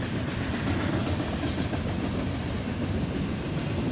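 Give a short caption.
BNSF double-stack container freight train rolling past, its steel wheels rumbling and clattering on the rails.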